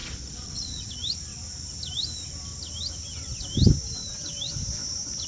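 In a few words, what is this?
insects, bird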